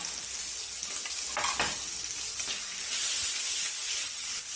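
Chicken breast, tomatoes and garlic sizzling in butter in a frying pan while being stirred, with two sharp knocks about one and a half seconds in.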